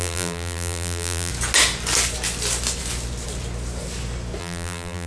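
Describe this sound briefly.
Scattered clicks and knocks from objects being handled and set down on a desk, over a steady low hum.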